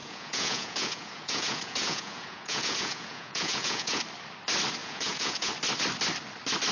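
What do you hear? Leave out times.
M-1014 12-gauge semi-automatic combat shotguns firing rapid shots, about two dozen in quick, uneven clusters as if from several shooters at once.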